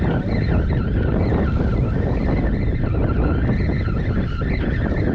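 Wind buffeting the microphone as a steady rushing noise, with a faint whirring from a spinning reel being cranked to bring up a small fish.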